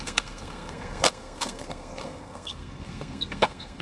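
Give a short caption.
Skateboard wheels rolling on pavement with a steady low rumble, broken by several sharp clacks of the board.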